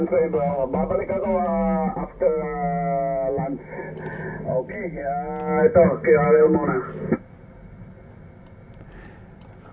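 Single-sideband voice from another ham operator on the 40-meter band (7.178 MHz, lower sideband), received by the radio and streamed over the network to play through loudspeakers. It sounds narrow and telephone-like, with nothing above the sideband's pass band. The voice stops about seven seconds in, leaving faint receiver hiss.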